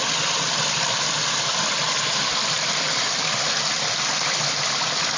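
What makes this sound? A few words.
waterfall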